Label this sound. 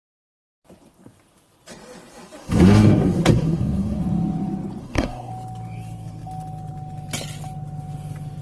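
car engine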